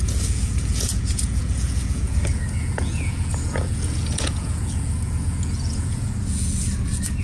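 Steady low engine hum, like a motor idling, with a few light clicks and knocks over it, the sharpest a little before four and a half seconds in.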